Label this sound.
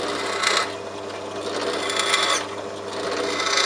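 drill press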